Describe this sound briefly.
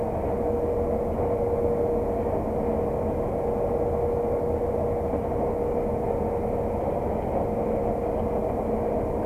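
Claas Lexion 600 TT combine harvester heard from inside its cab while combining oilseed rape: a steady drone of engine and threshing machinery. A constant whine sits over it, and nothing changes.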